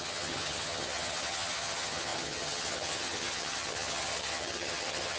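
Sustained applause from a room full of people, with the rapid clicking of many camera shutters firing continuously.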